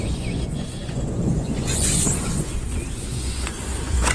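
A bird gives a short run of quick chirps at the start and one more about three seconds in, over the faint low rumble of distant thunder dying away. A brief hiss comes about two seconds in and a sharp tap near the end.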